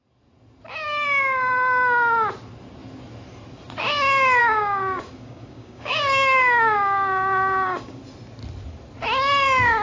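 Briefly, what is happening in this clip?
Black domestic cat meowing repeatedly.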